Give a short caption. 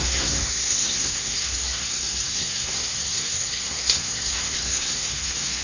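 Coconut-flour-coated crayfish deep-frying in a pot of hot oil: a steady sizzling hiss.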